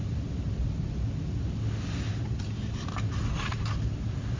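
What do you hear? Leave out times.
Mostly quiet room tone.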